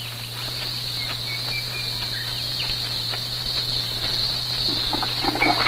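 Outdoor bush ambience: a steady, high-pitched drone of insects, with a few short bird chirps and scattered clicks and rustles that grow busier near the end, over a low steady hum.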